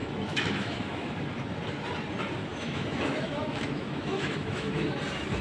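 Steady background din of a large indoor play hall, with faint voices in the distance and a couple of light clicks.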